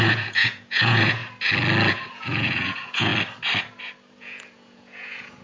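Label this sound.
dog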